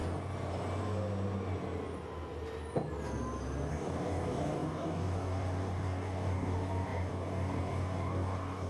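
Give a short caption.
Interior of an ElDorado National EZ Rider II BRT gasoline-electric series-hybrid bus under way: a steady low hum.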